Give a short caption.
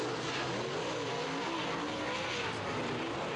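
Several dirt late model race cars with V8 engines running laps on a dirt oval, their engine notes rising and falling as they go through the turns and down the straights.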